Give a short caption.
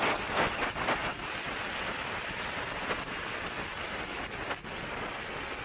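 A long string of firecrackers going off in a rapid, continuous crackle.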